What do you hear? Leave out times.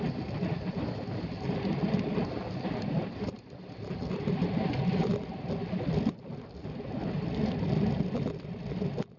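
Wind buffeting the microphone of a bicycle-mounted camera at racing speed, mixed with tyre noise on asphalt: a loud, gusty rushing that eases briefly a few times.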